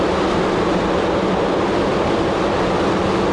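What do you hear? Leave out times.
Steady rush of wind over the microphone, with a low tyre hum, from a Merida bicycle rolling fast downhill on asphalt.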